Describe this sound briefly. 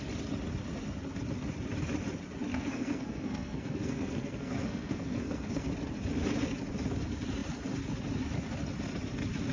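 Steady rushing rumble of a husky-drawn sled moving over packed snow: the runners sliding on the trail with wind buffeting the microphone, and faint scattered ticks.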